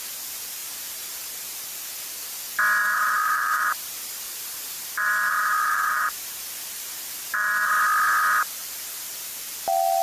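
Emergency-alert broadcast tones over steady static hiss: three bursts of shrill data tones, each about a second long with a second's gap between them, then a long, steady alert tone that begins near the end.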